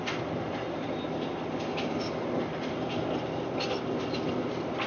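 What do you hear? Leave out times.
Semi truck cruising at highway speed, heard from inside the cab: a steady drone of diesel engine and tyre noise, with scattered sharp clicks and rattles.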